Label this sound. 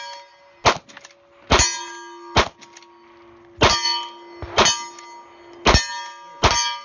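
rifle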